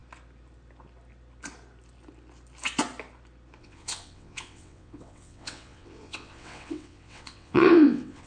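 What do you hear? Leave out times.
A person eating a seafood boil of crab and crawfish close to the microphone: irregular chewing and wet smacking, with a few louder sharp noises.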